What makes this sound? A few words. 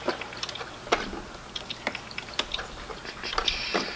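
wiring connector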